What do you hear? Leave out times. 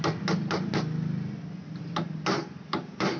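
Sharp metallic clicks and taps in quick runs of about four at a time, from a metal tool worked against the centre nut of a scooter's centrifugal clutch, over a steady low hum.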